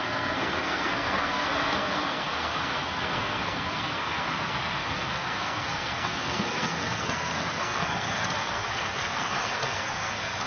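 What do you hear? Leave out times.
A 00 gauge model train, a tank locomotive hauling coaches, running along the track with a steady whir and rumble from its electric motor and wheels on the rails.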